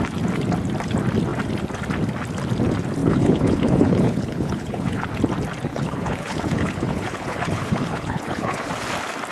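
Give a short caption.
Marmot Cave Geyser's hot spring pool pulsing and splashing at full pool.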